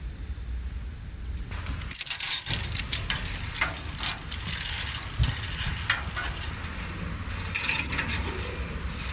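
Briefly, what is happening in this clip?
Metallic clicks and clanks of climbing a steel ladder in safety harnesses: hands and boots on the steel rungs, with harness hardware clicking against the steel, over a steady low rumble.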